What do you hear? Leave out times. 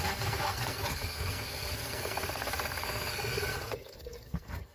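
A powered drain snake spins a quarter-inch cable inside a kitchen sink drain line, a steady motor whir with rattling.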